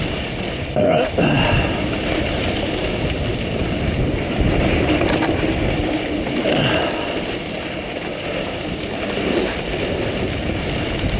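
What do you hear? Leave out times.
Mountain bike descending a rocky dirt trail: a steady rumble of tyres over dirt and rock and wind on the microphone, with the bike rattling.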